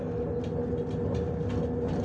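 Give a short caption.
Inside a MAZ 105 articulated city bus under way: steady engine and drivetrain drone with a constant whine, no change in pitch, and scattered clicks and rattles from the body.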